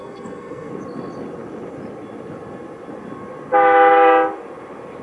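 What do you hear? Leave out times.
Distant CN freight locomotive's air horn sounding three blasts over the low rumble of the approaching train.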